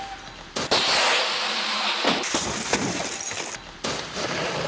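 Rally car rolling over on a tarmac road: the metal body slams and scrapes against the road in a series of crashes, the loudest about a second in, with breaking glass.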